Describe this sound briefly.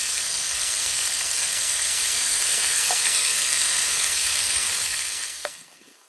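Beef slices sizzling on a hot grill pan: a steady hiss with occasional faint ticks.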